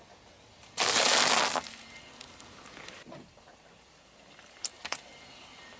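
A car tyre rolling onto a foil-wrapped chocolate figure and crushing it on asphalt, a loud crunch lasting about a second. A few seconds later come two short sharp cracks.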